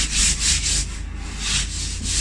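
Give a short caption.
Charcoal scratching across paper in quick back-and-forth hatching strokes, a dry rasp that comes in runs with brief pauses.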